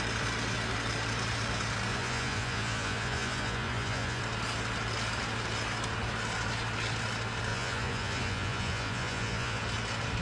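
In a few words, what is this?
tractor engine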